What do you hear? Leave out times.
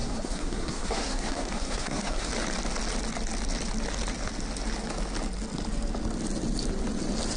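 Close-miked ASMR rustling and rubbing on the microphone.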